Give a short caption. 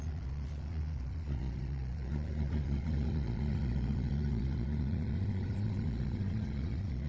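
Heavy diesel engine of earthmoving machinery running steadily at a low, even rumble, swelling slightly now and then.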